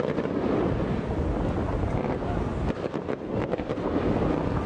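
Aerial fireworks bursting, a dense run of sharp cracks and pops in the first half-second and again about three seconds in, over a steady rush of wind and surf.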